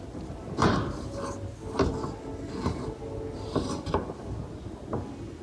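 Six irregular sharp plastic clicks and knocks, the loudest about half a second in, from the plastic door frame and handle parts of a Beko washing machine door being handled and worked during the handle replacement.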